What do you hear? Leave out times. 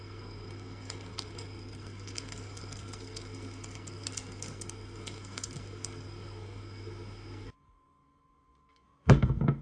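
Candle flames burning under skewered meat, with scattered sharp crackles and pops over a steady low hum.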